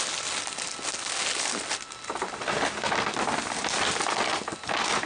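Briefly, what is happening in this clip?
A bag crinkling and rustling as it is handled, in uneven bursts.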